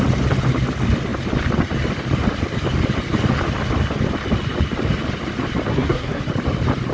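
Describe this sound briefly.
A vehicle driving at a steady speed, its engine humming low under wind buffeting the microphone and road noise, as heard from an open side window.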